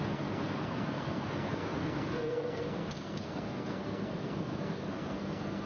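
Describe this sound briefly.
Steady rushing air noise of ventilation in a concrete underground tunnel, with a faint low hum under it.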